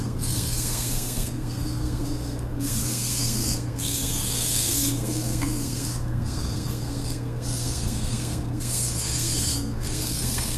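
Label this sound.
servo motor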